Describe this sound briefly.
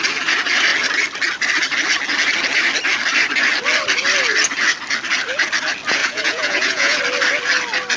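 Large flock of mallard ducks calling all at once: a dense, unbroken clamour of many overlapping quacks.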